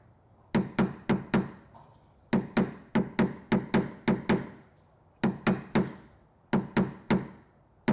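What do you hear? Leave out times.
Paintless dent repair tap-down tool struck with a hammer against a car body panel.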